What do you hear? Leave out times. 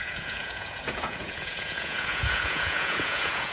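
A few sharp metallic clinks and taps of utensils on a steel wok.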